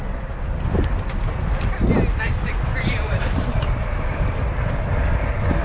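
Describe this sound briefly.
Wind buffeting the GoPro Hero 10's built-in microphone, a steady low rumble, with faint voices of passersby coming through now and then.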